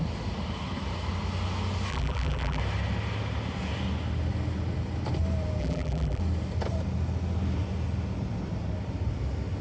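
Car driving slowly, heard from inside the cabin: a steady low engine and tyre hum. About halfway through come two sharp clicks a second and a half apart, with a faint thin whine between them.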